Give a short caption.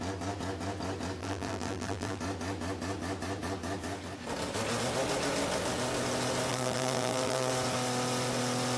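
Red Bull Mazda MX-5 drift car's four-rotor rotary engine idling steadily.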